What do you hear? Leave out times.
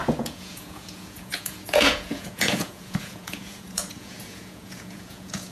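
Plastic baby bottle of formula handled on a countertop: a few sharp knocks and clicks as the tin and bottle are set down and the lid is screwed on.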